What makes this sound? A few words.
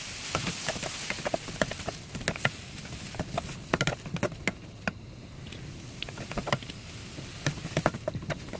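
frying pan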